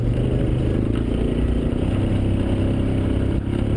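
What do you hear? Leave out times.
Yamaha Grizzly 550 quad's single-cylinder engine running under way, heard close from a camera mounted on the quad, its pitch rising and falling repeatedly with the throttle. Gravel and stones clatter under the tyres.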